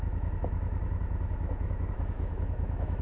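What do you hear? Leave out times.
Honda Africa Twin's parallel-twin engine pulling away at low speed.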